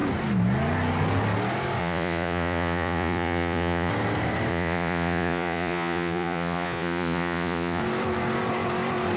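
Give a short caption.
Rock buggy's engine revving hard under load as it crawls up a rocky hill climb. The revs are held high and steady.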